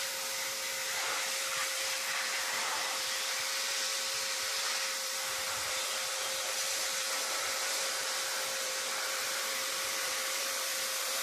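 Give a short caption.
Pressure washer running steadily, its water jet hissing as it sprays a wooden garden table and the ground beneath, with a steady whine running through the hiss.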